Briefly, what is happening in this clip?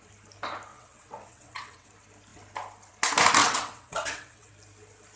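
Wooden spatula stirring and scraping in an aluminium kadhai of frying masala: a few short scrapes.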